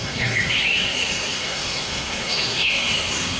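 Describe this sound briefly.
Birds chirping and singing.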